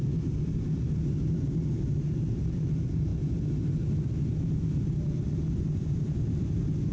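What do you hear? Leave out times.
Steady low rumble inside the passenger cabin of a Boeing 777-200 climbing after takeoff: its twin jet engines at climb power and air rushing past the fuselage.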